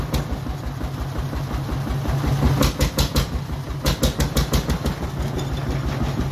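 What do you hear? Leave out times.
Venn-Severin single-cylinder two-stroke hot bulb diesel engine of about 1,000 cubic inches, circa 1925, running after start-up with a rapid, even exhaust beat that swells and eases in loudness.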